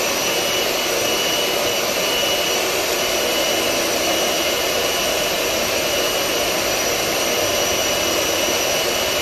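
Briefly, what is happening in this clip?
Electric hand mixer running steadily at one speed with an even motor whine, its beaters whipping eggs in a glass bowl as the mixture foams up.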